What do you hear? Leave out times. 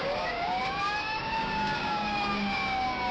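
Rescue truck's siren heard from inside its crew cab.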